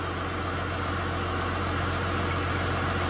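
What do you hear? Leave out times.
New Holland tractor's diesel engine idling steadily, left running while the baler's PTO shaft is unhooked.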